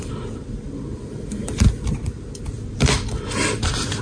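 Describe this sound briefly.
A few light clicks of trading cards and a plastic top loader being handled.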